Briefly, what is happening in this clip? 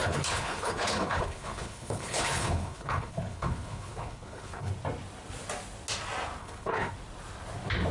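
A freshly steamed wooden runner being pressed and bent by gloved hands onto a fibreglass boat hull: irregular knocks and scrapes of wood against the hull and other timber.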